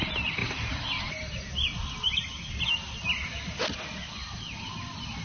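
Golf club striking a ball off the tee: one sharp crack about two-thirds of the way through, with birds chirping in the background.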